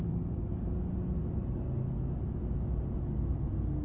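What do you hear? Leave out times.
Orion VII hybrid bus's Cummins ISB diesel and BAE Systems HybriDrive electric drive running, heard from inside the bus.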